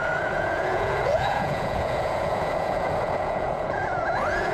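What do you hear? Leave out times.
Traxxas UDR radio-controlled truck's brushless electric motor whining as it drives across grass, the pitch gliding up and down with the throttle, over the rumble of the drivetrain and tyres, heard from a camera mounted on the truck.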